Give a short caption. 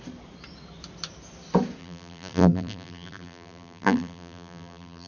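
A few dull knocks and clunks.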